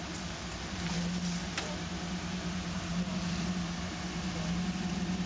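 Jeep engine running steadily at low revs while the Jeep crawls over rocks, with one short knock about two seconds in.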